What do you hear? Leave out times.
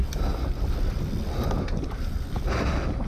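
Wind buffeting the camera's microphone with a heavy low rumble, over the constant rattle of an enduro mountain bike riding fast down a rocky dirt singletrack. Tyres crunch on loose stones and the bike knocks sharply over rocks and roots many times.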